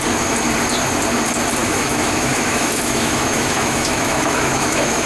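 Cumin seeds and a bay leaf sizzling in hot oil in a steel karahi: a steady hiss, with a few light taps and scrapes of a spatula against the pan.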